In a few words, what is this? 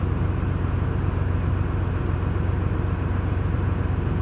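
machinery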